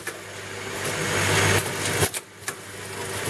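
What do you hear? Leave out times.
CX-YGF eyedrop filling, plugging and capping machine running.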